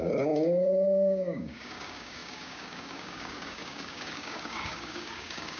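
Alaskan Malamute giving one howl of under two seconds that rises and then falls in pitch. It is followed by a steady whir from the child's Minnie Mouse toy vacuum running.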